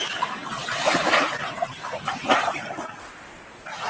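Sound-art piece played over a video call: a recorded texture of trickling, splashing water with short irregular noises over it.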